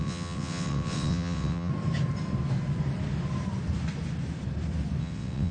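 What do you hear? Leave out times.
A tram running on its rails with a steady low rumble.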